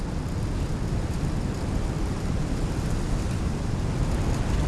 groß neuendorf, oder: river bank - the city, the country & me: oak tree
stormy afternoon, leaves of an old oak tree rustling in the wind, barking dog in the distance
the city, the country & me: january 3, 2015
Letschin, Germany